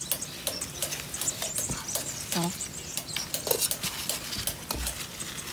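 Cucumber vines and leaves rustling and crackling as hands push through them on a wire trellis, with scattered small snaps and clicks. Two short voice-like sounds break in near the middle.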